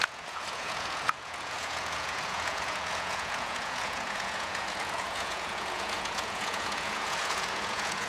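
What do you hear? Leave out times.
Model diesel locomotives running on a model railroad layout: a steady, noisy whir.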